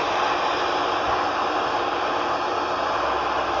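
Steady background hiss with no distinct events, the same noise that lies under the narration.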